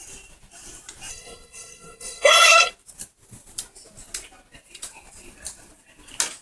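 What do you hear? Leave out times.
A cockatoo's claws and beak clicking and tapping on a tile floor as it hops and scuttles about.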